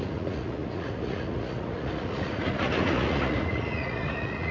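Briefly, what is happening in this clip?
A freight train of container flatcars rolls past with a steady rumble and wheels clicking over the rail joints.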